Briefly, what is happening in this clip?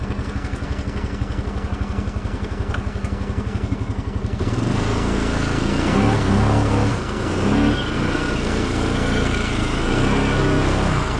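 A small tractor engine running steadily.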